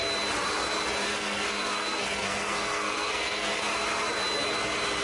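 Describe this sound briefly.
Stick vacuum cleaner with a powered brush-roll floor head running steadily as it is pushed back and forth over an area rug: a continuous rush of air with a steady high whine, and a middle tone that drops in and out.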